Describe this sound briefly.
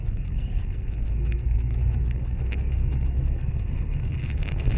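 Car cabin noise while driving on a snowy highway: a steady low rumble of engine and tyres.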